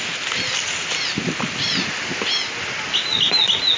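Birds calling: a few scattered chirps, then from about three seconds in a quick run of short, repeated high notes.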